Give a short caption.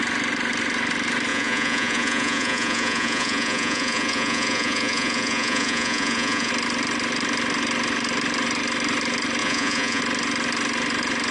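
Film projector running: a steady mechanical whirr with a constant hum that does not change.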